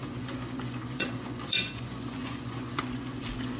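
Onion gravy with hamburger steak patties simmering in a skillet, a faint sizzle with small bubbling pops over a steady low hum. Metal tongs clink down against a plate a few times, the loudest clink about one and a half seconds in with a brief ring.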